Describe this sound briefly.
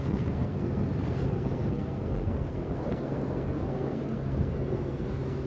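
Boat engine running with a steady low drone, mixed with wind on the microphone and the rush of open sea.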